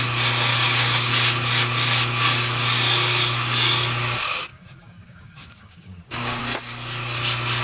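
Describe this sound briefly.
Delta wood lathe running with a steady hum while a hand-held turning tool cuts a spinning wooden file-handle blank, giving a continuous scraping hiss of shavings coming off.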